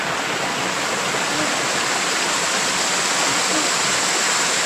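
Stream water rushing steadily, an even unbroken hiss.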